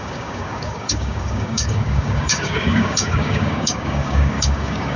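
Bicycle being ridden on pavement, giving a sharp click about every 0.7 seconds in a steady rhythm, six in all, over a low rumble of tyres and wind.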